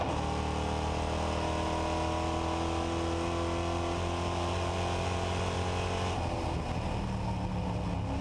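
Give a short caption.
NASCAR Whelen Euro Series stock car's V8 engine at racing speed, heard from inside the cockpit.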